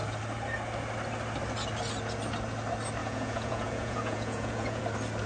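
Heavy earthmoving machine's diesel engine running steadily under work, a constant low hum with scattered faint clicks and clanks over it.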